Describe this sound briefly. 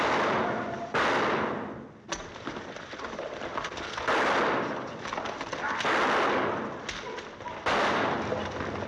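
Gunfire: about twenty shots fired in quick, irregular succession, each a sharp report with a trailing echo.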